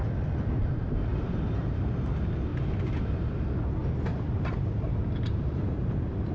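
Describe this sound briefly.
Steady workshop background noise with a low rumble.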